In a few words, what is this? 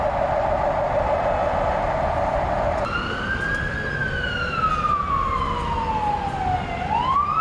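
fire engine siren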